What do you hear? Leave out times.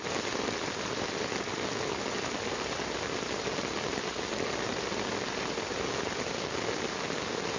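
Heavy tropical downpour: a steady, dense rush of rain falling on roofs and the ground.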